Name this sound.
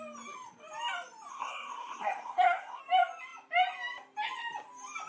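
dog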